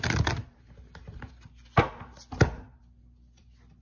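Tarot cards being handled and laid on a wooden desk: a quick rustle of cards at the start, then two sharp taps of cards on the wood about two seconds in, a little over half a second apart.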